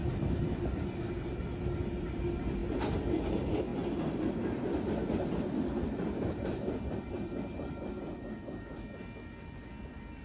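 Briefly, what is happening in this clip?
Freight train cars rolling past, with the steady rumble and clatter of steel wheels on the rails.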